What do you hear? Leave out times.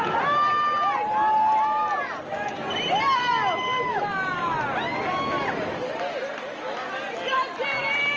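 Several spectators shouting and cheering at once, overlapping high-pitched calls of encouragement to runners nearing the finish line of a road race.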